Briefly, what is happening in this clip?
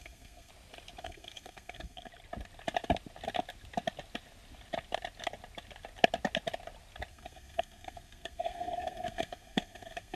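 Underwater sound picked up through a GoPro's sealed waterproof housing: dense, irregular clicking and crackling over a muffled background.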